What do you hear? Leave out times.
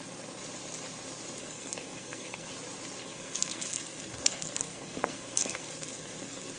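Hot vegetable oil sizzling and bubbling steadily around two fried pies deep-frying in a pot.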